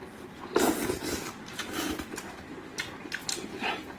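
Close-miked eating sounds: wet chewing and lip smacks, with a few sharp smacks scattered through and a cluster of them near the end.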